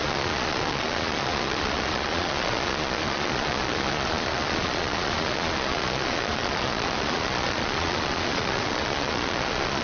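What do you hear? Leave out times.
Snoqualmie Falls in flood, a huge volume of water falling and crashing into the plunge pool as a steady, dense rush of water noise.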